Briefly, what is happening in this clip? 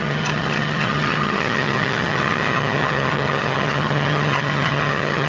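Quick, irregular metallic clinks of a 10 mm socket and extension as ignition-coil bolts are threaded in by hand.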